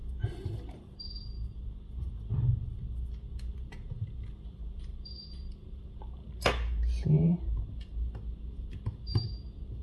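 Small clicks and scrapes of metal prying tools and tweezers working at a Samsung Galaxy S23 Ultra's glass back cover as its adhesive is cut and the panel lifted, with a sharper click about six and a half seconds in. A low steady hum runs underneath.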